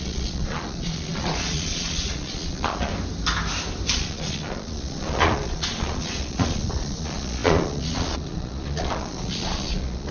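Aerosol spray paint cans hissing in short bursts and longer strokes, with a few sharp clicks in between.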